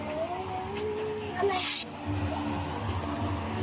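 A motor engine running, its pitch slowly rising and falling, with a brief sharp hiss about two seconds in.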